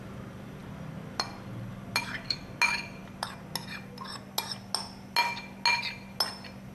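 A metal spoon knocking against a ceramic bowl as filling is scraped and tapped out of it: about a dozen sharp clinks, some ringing briefly, starting about one and a half seconds in.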